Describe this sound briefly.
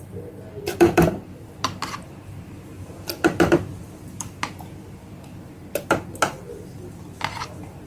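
Light clicks and knocks in short, scattered clusters as thick yogurt is spooned and poured from its container into a glass blender jar, with utensil and container tapping against the jar.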